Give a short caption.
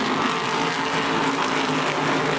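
A field of NASCAR Whelen Modified Tour race cars running on the oval, their V8 engines blending into a loud, steady drone whose pitch rises and falls as cars go by.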